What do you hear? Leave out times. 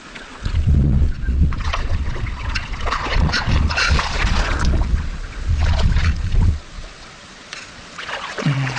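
A hooked largemouth bass splashing and thrashing at the surface as it is fought in to the bank.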